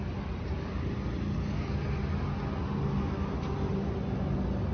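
Tata truck's engine running steadily at low revs, getting slightly louder toward the end.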